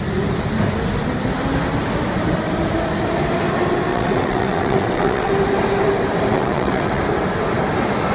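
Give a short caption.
New York City Subway R42 train pulling out of the station, its wheels rumbling on the rails, with the traction motors' whine rising in pitch as it gathers speed.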